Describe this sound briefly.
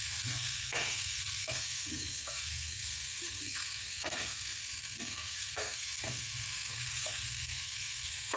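Sliced onions and garlic sizzling as they sauté in oil in a nonstick pan.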